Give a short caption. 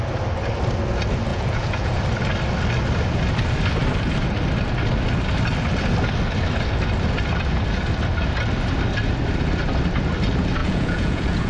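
Large farm tractor running steadily: a loud, even, deep machine noise with no pauses.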